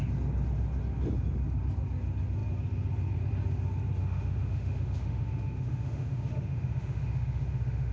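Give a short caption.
Steady low rumble, with faint voices behind it.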